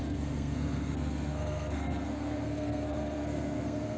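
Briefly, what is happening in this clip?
ZTS 16245 tractor's diesel engine running steadily under load while driving a rear-mounted Huki 265 snow blower, heard from inside the cab.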